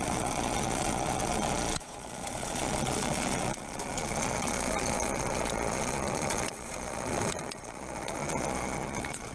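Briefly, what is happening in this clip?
Truck engine idling.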